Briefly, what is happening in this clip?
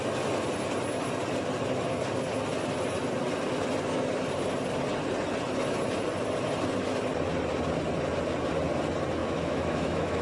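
Krone self-unloading forage wagon discharging fresh-cut grass: a loud, steady mechanical rattle and whir from its conveyor and discharge rollers, with a low drone underneath. The sound shifts slightly a few times.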